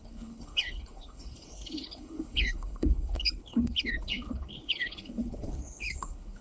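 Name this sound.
birds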